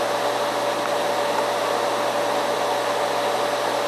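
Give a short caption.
A fan or blower running steadily.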